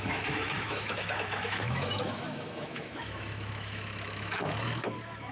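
Heavy diesel truck engine idling with a steady low hum. A couple of sharp knocks sound about four and a half seconds in.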